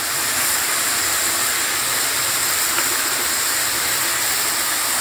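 Cauliflower stalks and mixed vegetables frying in a wok, a steady sizzling hiss.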